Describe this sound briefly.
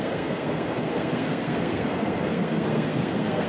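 Double-stack intermodal container cars of a long freight train rolling past: steady wheel rumble and clatter over the rail joints, with faint high wheel squeal at times.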